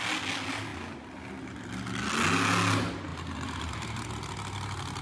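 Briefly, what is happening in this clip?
Monster truck engine revving hard in repeated surges.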